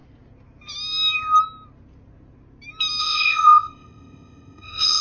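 A domestic cat meowing three times, about two seconds apart, each one a long, drawn-out high call.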